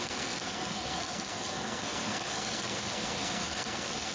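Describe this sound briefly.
Oyster mushrooms frying in a stainless steel pot: a steady, dense sizzle, with a few sharp clicks as they are turned.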